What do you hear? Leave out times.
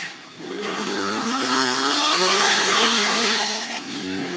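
Small motocross bike engines revving up and down over and over as riders accelerate, shift and back off.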